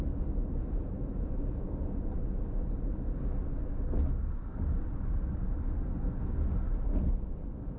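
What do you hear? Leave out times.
Steady road and engine noise inside a car cruising on a freeway: a low rumble with a faint steady hum.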